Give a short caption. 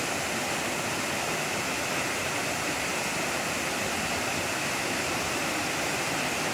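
River water rushing steadily over a series of rocky waterfall cascades and rapids.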